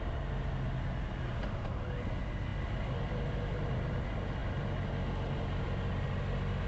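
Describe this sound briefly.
Triumph Tiger Explorer 1200 three-cylinder motorcycle running at a steady pace while being ridden.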